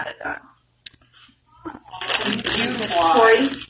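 Fabric rustling and crinkling close to the microphone, starting about two seconds in, with a person's voice over it.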